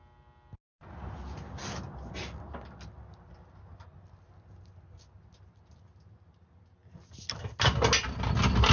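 Metal clattering and rattling of a steel floor jack being worked under a garden tractor on a concrete floor. Scattered clicks come first, then a loud run of clatters from about seven seconds in.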